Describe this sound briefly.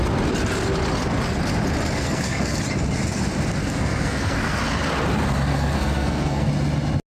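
Large coaches and a truck passing on a road.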